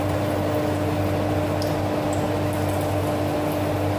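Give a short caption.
Breaded hot dog rings deep-frying in hot oil in a pan: a steady sizzle with a few faint crackles, over a steady low hum.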